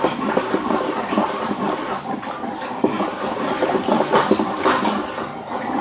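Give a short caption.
Cooked dal being mashed with a wooden-handled hand masher in a metal pan.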